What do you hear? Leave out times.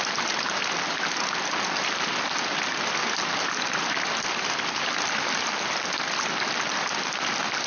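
Steady rain, an even hiss dotted with many small drop ticks.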